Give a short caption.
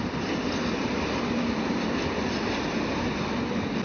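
A freight train of empty steel stake flat wagons rolling past on the rails, wheels clattering.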